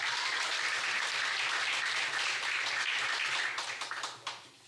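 Audience applauding, a steady patter of many hands clapping that dies away about four seconds in.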